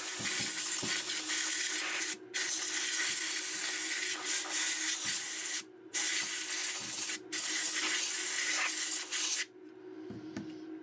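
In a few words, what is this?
compressed air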